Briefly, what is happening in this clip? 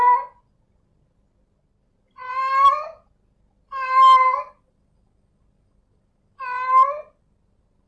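A cat meowing over and over.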